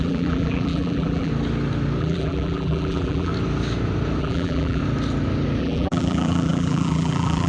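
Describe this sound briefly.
An engine running steadily at an even idle during fresh-water pumping from a tanker truck into a ship.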